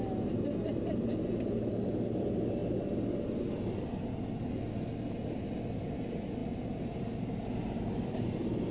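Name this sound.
helicopter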